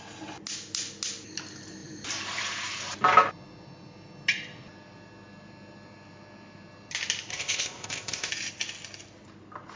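Kitchen food-prep sounds of carrots being peeled and handled: a few quick scraping strokes of a vegetable peeler on a carrot, then carrots clattering and scraping in a metal roasting tin, with a busier run of crackly scraping about seven seconds in.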